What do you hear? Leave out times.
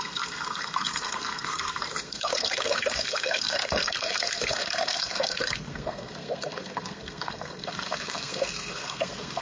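Spring water running from a wooden spout into a stone basin and splashing into a small metal cup held under the stream, the tone of the splashing shifting as the cup fills.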